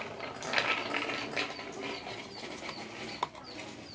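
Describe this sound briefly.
Chickens clucking in the background while hands work on a jet pump's pressure switch and its wiring, with faint handling noise and a few sharp clicks.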